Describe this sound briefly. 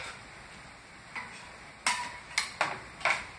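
A cleaning pole knocking and clinking against a ceiling fan's blades and light fixture as they are wiped: about nine sharp, irregular taps.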